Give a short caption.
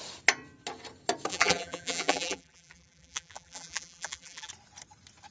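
Small metal hand tools clinking and rattling as they are handled.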